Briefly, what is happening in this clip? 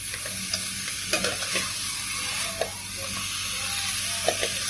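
Bean sprouts, fried tofu and oyster mushrooms sizzling steadily as they are stir-fried in a wok, with many small scrapes and taps of a spatula and chopsticks tossing them against the pan.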